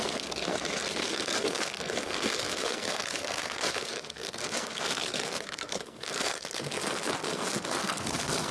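Plastic wrappers of Maggi instant noodle packets crinkling continuously as they are torn open and the noodle cakes are pulled out by hand.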